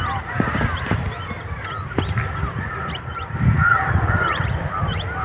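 Many birds calling together in a chorus of short, repeated chirps, over a low uneven rumble that swells about three and a half seconds in.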